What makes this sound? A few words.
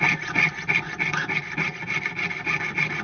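jeweler's saw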